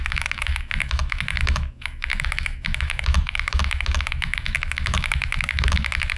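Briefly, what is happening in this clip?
Fast typing on a Womier S-K71 aluminium 68% mechanical keyboard, stock out of the box, with factory-lubed Outemu White linear switches, plate-mounted stabilizers and cherry-profile double-shot keycaps. The keystrokes clatter densely and steadily, broken by a few brief pauses.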